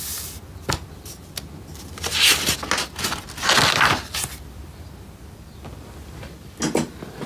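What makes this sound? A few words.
paper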